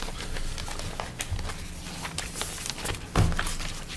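Paper pages rustling and being handled at a table, with scattered small clicks and one sharp knock about three seconds in, over a steady low hum.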